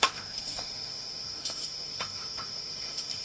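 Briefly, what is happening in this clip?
Insects trilling in one steady, high-pitched, unbroken drone, with scattered sharp clicks and taps and a few faint short calls.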